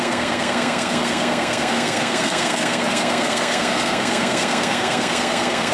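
All-metal CS-1 gyratory sifter running: a steady mechanical hum with a constant low tone under an even rushing noise.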